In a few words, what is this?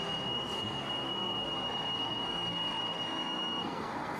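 road traffic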